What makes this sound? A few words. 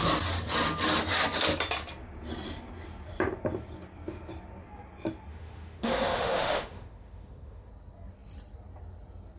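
hand saw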